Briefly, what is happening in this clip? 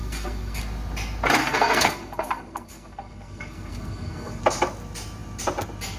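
Excavator engine running as the machine hoists a vibratory pile-driving hammer on chains, with sharp metal clanks from the chains and hammer.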